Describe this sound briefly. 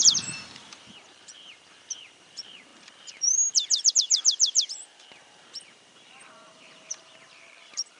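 Cachilo chaqueño (stripe-capped sparrow) singing.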